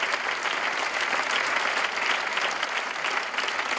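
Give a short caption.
Theatre audience applauding steadily, a dense clapping that does not let up.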